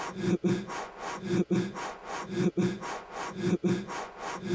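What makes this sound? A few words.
blowing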